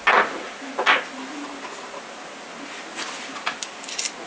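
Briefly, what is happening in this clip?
Small metal drill parts and bearings being handled and set down on a wooden workbench: a scatter of light clicks, clinks and taps.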